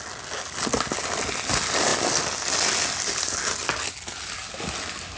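Clear plastic shrink-wrap crinkling and crackling as it is torn and pulled off a DVD case, easing off near the end.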